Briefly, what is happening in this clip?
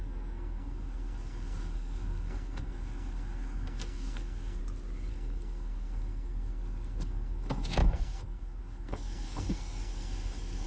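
Power sunroof of a 2009 Cadillac Escalade ESV working.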